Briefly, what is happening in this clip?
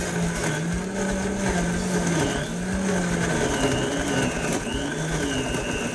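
High-powered countertop blender running at speed, churning a thick shake of fruit, oats and seeds; its motor hum wavers up and down in pitch as the mixture moves through the blades.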